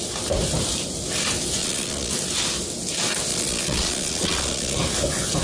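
Thick purple yam (ube halaya) paste being stirred and folded in a pan, giving faint, soft, irregular squishy knocks, one a little louder about half a second in.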